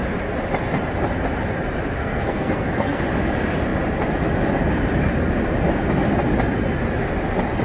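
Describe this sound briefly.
Freight train's grain hopper and tank cars rolling past close by: steel wheels running on the rails, a steady loud rumble.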